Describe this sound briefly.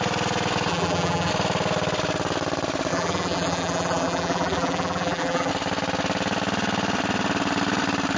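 Harbor Freight Predator 212cc single-cylinder engine, built as a mild race engine with a hotter cam, ported head and high compression, running through a chrome exhaust.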